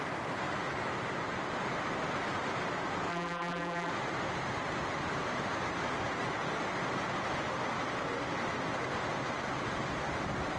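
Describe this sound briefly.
Heavy monsoon rain pouring steadily, a dense, unbroken hiss that swells slightly now and then.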